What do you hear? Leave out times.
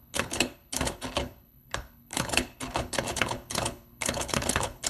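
1908 Hammond No. 2 typewriter being typed on, each key stroke a sharp clack of its hammer striking the type shuttle from behind.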